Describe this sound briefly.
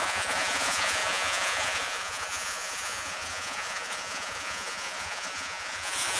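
Heavy off-road trial truck's diesel engine working under load as it crawls up a rocky slope, with tyres grinding over rock and several short, sharp hisses of air.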